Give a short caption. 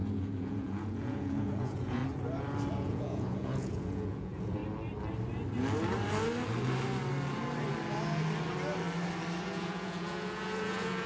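A pack of dirt-track race cars running at racing speed during a heat race.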